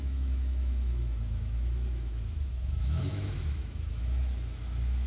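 Reliant Scimitar GTE engine running at low revs as the car is manoeuvred, with a short rise in revs about three seconds in.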